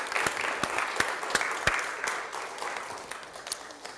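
Congregation applauding, many hands clapping together, the clapping dying away gradually toward the end.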